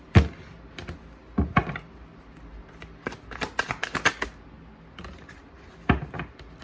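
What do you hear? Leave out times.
Tarot cards being shuffled and handled on a table: scattered sharp taps and clicks of the cards.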